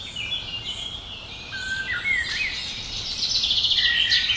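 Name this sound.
songbird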